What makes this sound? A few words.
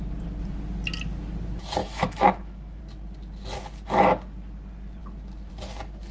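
pouring liquid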